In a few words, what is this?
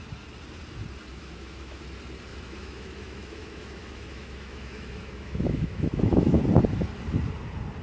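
wind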